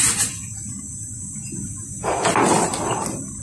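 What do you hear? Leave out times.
Granulated sugar poured from a cup into a plastic blender jug onto raw eggs, in short rushes.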